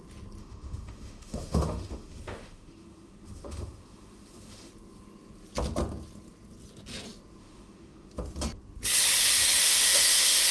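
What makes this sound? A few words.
water tap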